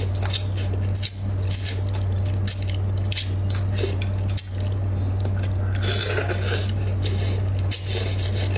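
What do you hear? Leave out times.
Close-miked eating of braised fish: wet squishing and chewing mouth sounds as flesh is worked off the bones, with many small clicks of chopsticks against the dish and plastic cup, over a steady low hum.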